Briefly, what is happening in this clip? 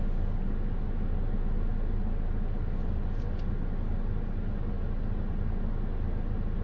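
Steady road and running noise heard inside the cabin of a moving Toyota Corolla Touring, a low even rumble with tyre hiss.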